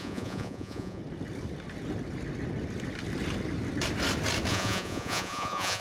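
Monster truck's engine running with a steady low rumble as it drives over a row of scrap cars, with wind buffeting the microphone. About halfway through, a rougher hissing noise joins it.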